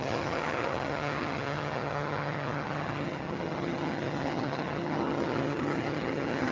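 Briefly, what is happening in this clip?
Twin jet engines of an F/A-18 fighter taking off and climbing steeply away.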